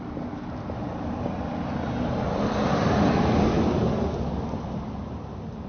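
A car driving past, its noise growing louder to a peak midway and then fading away.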